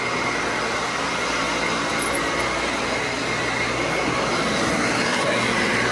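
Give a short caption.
Dyson Ball Animal upright vacuum cleaner running steadily as it is pushed back and forth over carpet, its motor giving a thin, high, steady whine over the rushing airflow.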